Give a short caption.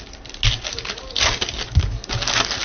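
Trading-card pack wrappers being torn open and crinkled by hand, in irregular rustling bursts.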